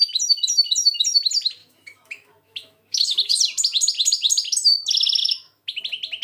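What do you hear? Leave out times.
Caged European goldfinch and a goldfinch-hybrid 'mixto' singing against each other.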